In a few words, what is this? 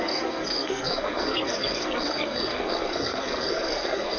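insects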